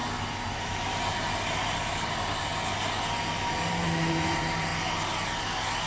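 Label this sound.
hair dryer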